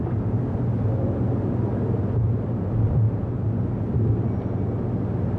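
Steady low rumble of room noise in a large conference hall, with no distinct events.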